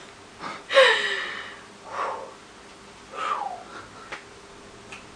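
A woman's breathy laughs and sighs in four short bursts, each falling in pitch, the loudest about a second in; embarrassed laughter at having lost her words.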